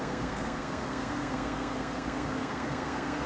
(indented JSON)
{
  "title": "wien iii - u-bahnhof erdberg",
  "date": "2009-10-02 16:45:00",
  "description": "u-bahnhof erdberg",
  "latitude": "48.19",
  "longitude": "16.41",
  "altitude": "160",
  "timezone": "Europe/Vienna"
}